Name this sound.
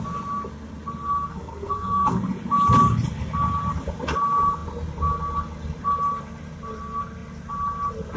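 reversing beeper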